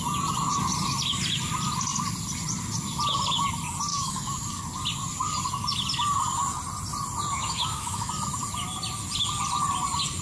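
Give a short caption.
Birds calling in the trees.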